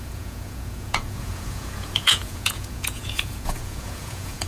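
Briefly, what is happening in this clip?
Sparse small clicks and taps of plastic makeup pots, caps and bottles being handled over glass dishes.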